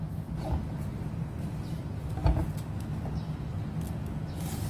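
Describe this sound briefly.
Kitchen knife knocking against a cutting board while banana ends are cut off.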